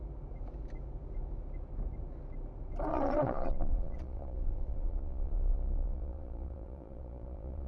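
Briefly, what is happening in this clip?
Car cabin noise while driving on a wet road: a steady low engine and tyre rumble.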